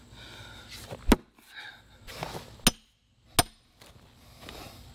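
Sledgehammer striking a steel splitting wedge set in a large oak round: three sharp strikes, one about one and a half seconds in and two close together near three seconds, the last two with a brief metallic ring.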